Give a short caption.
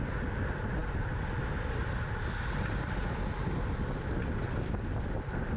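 Steady rush of wind over a bike-mounted camera's microphone, mixed with tyre and road noise, from a road bike racing in a pack at about 25 mph.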